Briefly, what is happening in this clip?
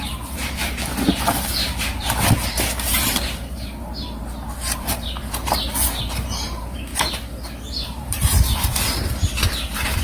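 Sheet of origami paper rustling and crinkling as it is folded and creased by hand, with scattered small taps and scrapes against a cutting mat.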